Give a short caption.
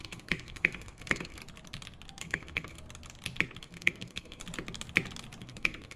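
Fast continuous typing on a Klippe T R4 mechanical keyboard with stock Mauve switches on an aluminium plate, damped by case foam, with GMK Botanical keycaps: a dense, steady stream of keystroke clacks.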